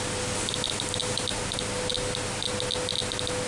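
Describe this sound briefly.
Handheld EB-13 ion tester clicking irregularly as it counts negative ions given off by ion balls, each click a detection.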